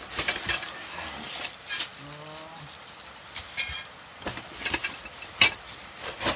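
Cardboard box and packing being handled and rummaged through, with sharp crackles and rustles several times. A short voiced sound comes about two seconds in.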